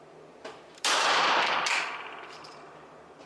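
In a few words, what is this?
pistol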